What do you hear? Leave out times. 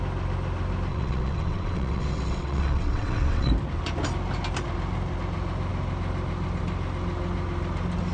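Farm tractor engine running steadily at low revs, with a few short knocks and rattles.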